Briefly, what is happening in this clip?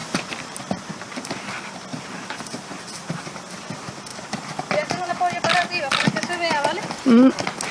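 Hoofbeats of a ridden horse trotting on arena sand, a dense run of soft clip-clops.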